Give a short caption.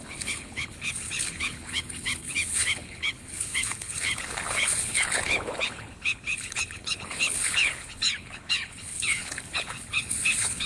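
Black-winged stilts calling.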